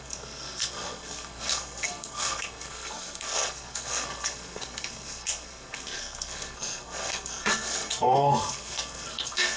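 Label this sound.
utensils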